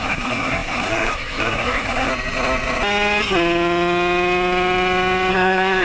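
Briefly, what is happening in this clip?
Simson moped's two-stroke engine at high revs while riding, its pitch climbing slowly under throttle.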